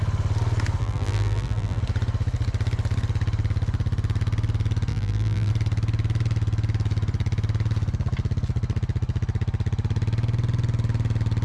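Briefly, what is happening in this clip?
Honda Foreman 400 quad bike's single-cylinder four-stroke engine running steadily as it is ridden with a load of firewood on the rack.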